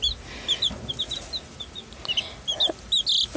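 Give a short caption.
Young chicks peeping: many short, high chirps in quick succession, with a few faint knocks.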